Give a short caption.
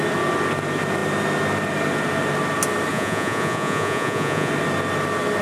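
Claas tractor engine running steadily while pulling a plough, heard from inside the cab as an even drone.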